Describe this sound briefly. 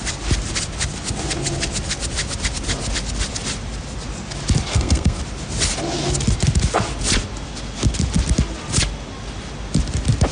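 Hands massaging a head: fingertips rubbing and pressing on the skin of the forehead, temples and scalp, with many small sharp clicks and crackles scattered throughout.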